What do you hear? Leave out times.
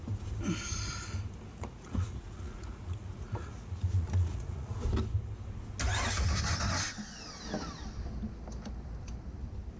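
Handling noise in the engine bay of a Jeep 4.0 straight-six: scattered clicks and knocks of metal and rubber as a compression tester hose is worked into a hard-to-reach spark plug hole, over a steady low hum.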